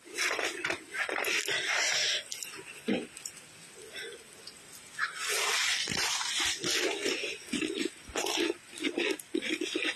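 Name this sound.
snow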